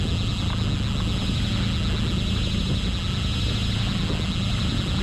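A conventional trolling reel's clicker buzzing steadily as line is pulled off it, a sign that a fish has taken the trolled lure. The steady hum of the skiff's outboard motor runs underneath.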